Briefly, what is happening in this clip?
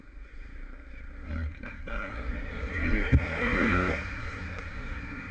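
Dirt bike engine revving up and falling back in three main bursts between quieter stretches of lower throttle, with a few sharp knocks and clatter from the bike.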